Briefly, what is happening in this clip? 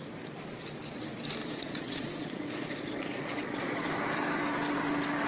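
A motor vehicle's engine running at a distance.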